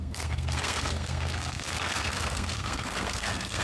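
Plastic bag crinkling and rustling in irregular bursts as hands rummage in it and pull out plastic pin packets.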